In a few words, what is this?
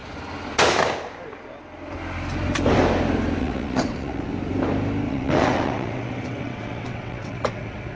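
shotgun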